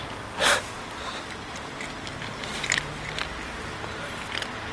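Starving stray cat eating dry kibble from a plastic tray: scattered sharp crunches and sniffs, the loudest near the start.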